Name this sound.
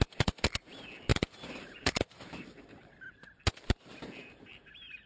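shotgun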